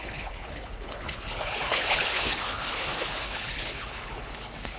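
Shallow sea water lapping and washing close to the microphone, with a brief swell of splashy hiss about two seconds in.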